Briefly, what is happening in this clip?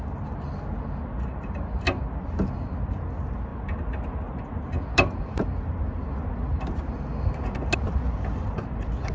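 Scattered light metallic clicks of a wrench working the brake hose union at a rear brake caliper, over a steady low rumble.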